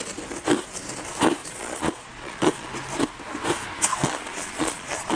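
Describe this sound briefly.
Soft, powdery frozen foam ice being bitten and chewed.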